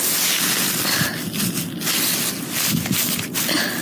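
Dry grass rustling and crackling close to the microphone as it is pushed through by hand. It is louder for about the first second, then drops to scattered small crackles.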